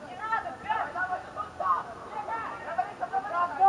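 Several high-pitched voices shouting short calls to one another across a football pitch during play.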